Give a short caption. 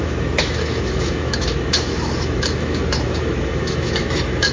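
Steel ladle stirring and scraping onions and spices frying in oil in a steel wok, with sharp clinks of metal on metal about a dozen times, over a steady low hum.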